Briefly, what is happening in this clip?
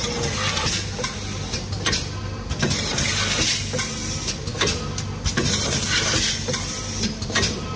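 Automatic seed packing machine running through its cycle.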